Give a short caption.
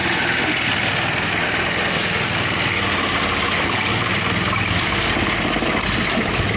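Off-road-modified 4x4 Jeep's engine running steadily while the Jeep crawls slowly over roots and rough ground.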